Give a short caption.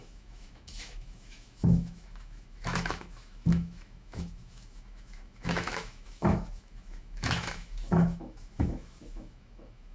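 A deck of cards being handled and shuffled by hand on a table: soft rustling with a dozen or so irregular knocks.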